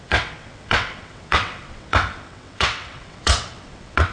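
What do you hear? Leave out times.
Hatchet splitting kindling.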